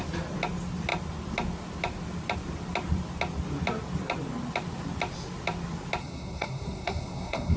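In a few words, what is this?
solar dancing toy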